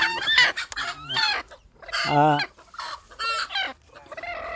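A broody bantam hen clucking and squawking in a run of short calls that bend in pitch, with one longer call about two seconds in.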